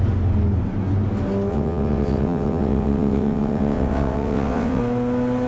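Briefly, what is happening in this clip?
Mazda RX-8 race car's twin-rotor Wankel rotary engine at full throttle, heard from inside the cockpit. Its pitch climbs steadily through each gear and drops sharply at the gear changes, with lower, rumbling stretches under braking and downshifts.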